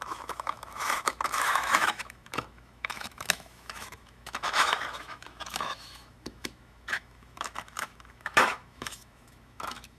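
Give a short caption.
Small cardboard model-car box being handled and opened by hand: scattered clicks and taps of the box and its flaps.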